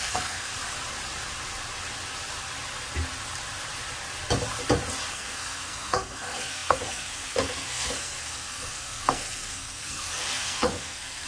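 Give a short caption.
Onions and tomatoes sizzling in a hot wok, stirred with a metal ladle that clicks and scrapes against the pan.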